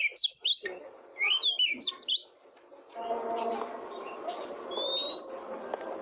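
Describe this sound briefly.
Oriental magpie-robin (kacer) singing: a rapid, varied stream of loud whistles and chattering notes. It starts with a few separate phrases and a short pause.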